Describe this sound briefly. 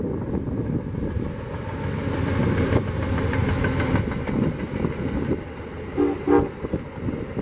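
Amtrak passenger train with silver Amfleet coaches passing close by.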